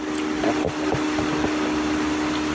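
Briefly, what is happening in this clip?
Short taps and knocks from a hamster bumping against a phone set down in its cage.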